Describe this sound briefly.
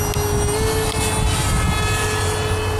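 Propeller and motor of an RC Boeing ALCM parkjet flying overhead.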